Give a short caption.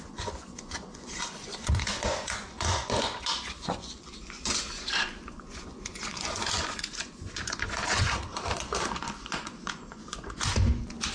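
Kitchen handling sounds: dishes and containers knocked down on a countertop and eggs cracked into a dish.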